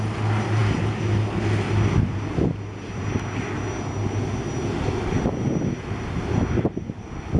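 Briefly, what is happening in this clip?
Pilatus PC-12 single-engine turboprop on its takeoff run, lifting off and climbing away.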